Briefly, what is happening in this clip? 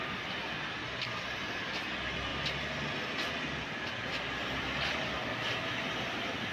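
Volvo A40G articulated dump truck's diesel engine running as the truck drives.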